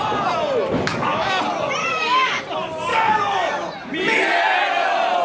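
Wrestling crowd yelling and cheering, many voices shouting over one another, with a single sharp smack about a second in.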